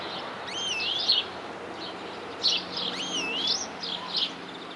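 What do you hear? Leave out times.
European greenfinch singing.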